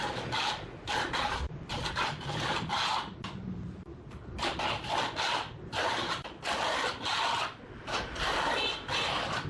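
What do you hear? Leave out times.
Steel trowel scraping and smoothing wet cement mortar along the top of a brick wall, in a series of short rasping strokes with brief pauses between them.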